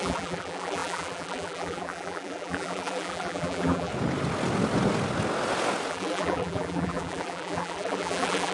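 Wind blowing on the microphone over the wash of sea waves, an unsteady rushing noise that swells about halfway through.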